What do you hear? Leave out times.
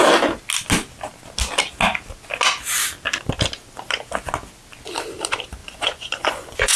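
LEGO bricks and Technic gears, axles and beams being handled and pressed together by hand: quick, sharp plastic clicks and light rattles in dense clusters.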